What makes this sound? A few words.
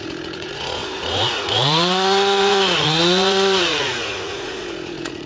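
chainsaw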